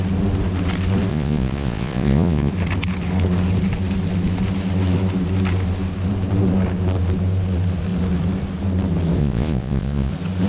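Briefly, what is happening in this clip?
A swarm of hornets buzzing close around the nest, a dense steady drone with a low hum and its overtone, broken by scattered light clicks.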